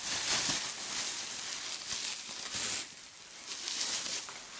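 Plastic bubble wrap crinkling and rustling as the thick packaging is cut open with a knife and pulled off a wooden sign. The noise is uneven and fades near the end.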